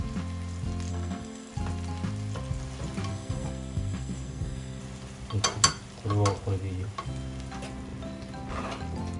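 Cod fillets frying in a frying pan with a steady sizzle, while pea shoots and shimeji mushrooms are stir-fried with chopsticks in a second pan. A few sharp clacks of cookware about six seconds in.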